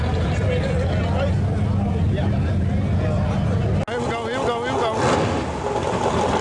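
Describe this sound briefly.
Crowd noise with drag-race car engines running.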